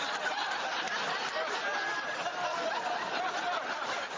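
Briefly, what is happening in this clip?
An audience laughing steadily, many voices overlapping at once, with no single voice standing out.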